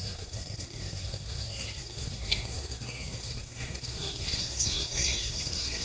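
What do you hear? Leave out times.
Birds in the surroundings calling with many short chirps and a couple of sweeping whistled phrases, over a steady high-pitched insect buzz and a low rumble.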